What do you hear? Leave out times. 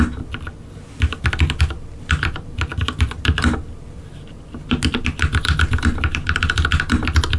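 Typing on a KEMOVE 61 SnowFox 60% mechanical keyboard fitted with hand-lubed (Krytox mix) Gateron Red linear switches and modded stabilizers: fast runs of keystrokes broken by short pauses several times.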